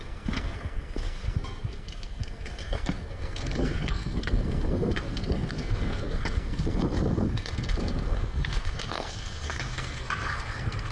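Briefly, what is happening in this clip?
Stunt scooter wheels rolling over concrete, with many sharp clacks and knocks as scooters land on and hit the concrete ledges.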